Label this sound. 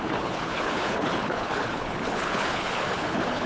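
wind noise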